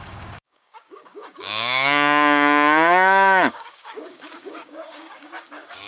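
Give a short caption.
Cow mooing: two short moos over a steady low hum.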